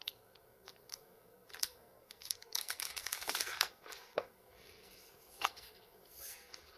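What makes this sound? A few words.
plastic wrapping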